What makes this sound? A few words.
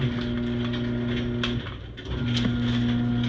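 garage door opener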